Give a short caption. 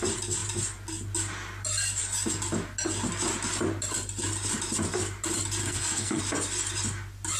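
Hand whisking of a thick yogurt-and-quark mixture with a wire whisk in a glass bowl.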